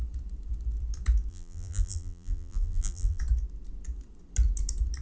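Typing on a computer keyboard: irregular runs of quick keystroke clicks, with a low rumble underneath, as a line of code is typed.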